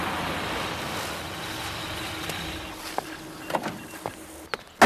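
Car engine running, then cutting off about three seconds in, followed by a few light clicks and a single loud door slam near the end.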